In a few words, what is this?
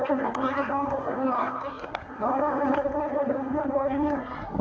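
slogan shouting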